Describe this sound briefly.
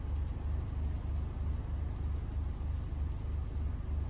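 Volvo B5LH hybrid double-decker bus's diesel engine heard from the upper deck.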